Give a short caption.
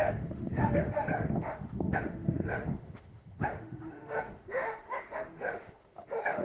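Dogs barking repeatedly, in quick runs of short barks with brief pauses between.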